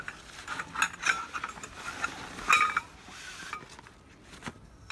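Sections of a wood-and-metal lantern pole clinking and knocking together as they are handled and taken out of a fabric carry bag, amid rustling of the bag. The loudest clink, with a short ring, comes nearly three seconds in; after that only a few faint clicks.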